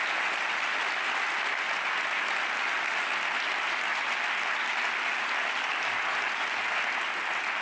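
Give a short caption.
Large audience applauding.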